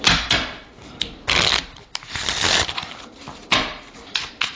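A deck of playing cards being shuffled by hand: sharp card snaps and clicks, with a short riffling burst about one and a half seconds in and a softer one just after.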